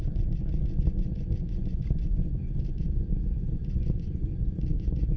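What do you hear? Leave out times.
Distant, deep, steady rumble of a Falcon 9 rocket's nine Merlin engines during ascent. Short bouts of fast, high-pitched pulsing chirps come and go over it.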